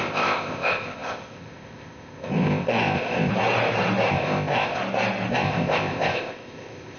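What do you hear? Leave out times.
Tenon saw cutting into a wooden workpiece in quick back-and-forth strokes, cutting a joint down to the marking line. Two runs of sawing.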